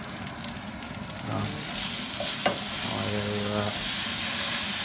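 Floured hapuku fillets frying in olive oil and butter, sizzling. About two seconds in the sizzle jumps suddenly louder as another fillet goes into the hot pan, with a sharp click of the spatula on the pan soon after.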